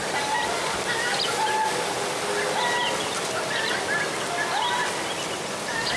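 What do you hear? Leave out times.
Birds calling in the background.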